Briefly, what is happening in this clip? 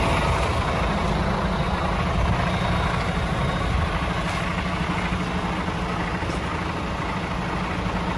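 Paccar MX-13 six-cylinder diesel engine of a DAF XF106 440 tractor unit idling steadily.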